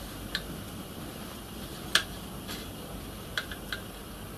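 Scattered light metallic clicks, about six of them with the loudest a little past two seconds in, from a pair of mole grips (locking pliers) being adjusted and clamped onto a steel bicycle spoke held in a vise.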